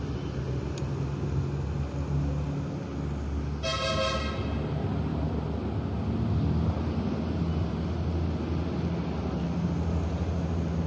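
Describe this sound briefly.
Steady rumble of road traffic.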